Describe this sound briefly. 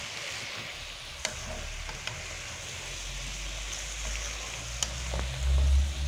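Chicken pieces sizzling as they fry in a pot, stirred with a wooden spoon that knocks now and then against the pan, making scattered sharp clicks over a steady hiss.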